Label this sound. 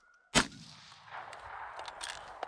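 shotgun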